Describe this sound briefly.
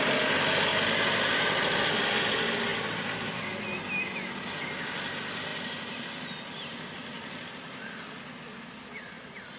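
Vans driving past on the road: one fading away early.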